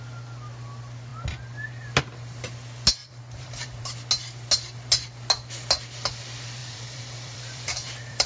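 A utensil knocking and scraping against a metal wok while diced chicken is stir-fried: sharp, irregular clacks begin about one and a half seconds in and come in quick runs, with a steady low hum underneath.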